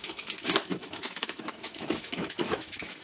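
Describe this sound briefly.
Cardboard box wrapped in plastic stretch film being cut open with a utility knife and its flaps pulled open: irregular crackling, scraping and crinkling of packing tape, plastic film and cardboard.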